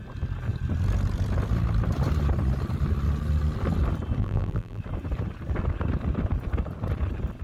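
Jeep engine running as it drives slowly over a bumpy sand trail, with knocks and rattles from the ride and wind on the microphone. The engine sound eases briefly about five seconds in.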